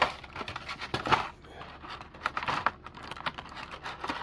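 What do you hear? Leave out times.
Clear plastic clamshell tray crinkling and crackling, with sharp clicks, as it is flexed open and an action figure is pulled out of it.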